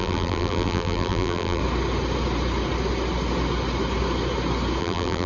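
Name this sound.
truck engine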